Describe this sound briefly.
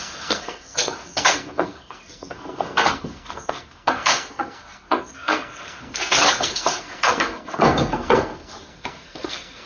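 Oak boards knocking and scraping against each other and the table as a board panel is tipped over and laid down flat.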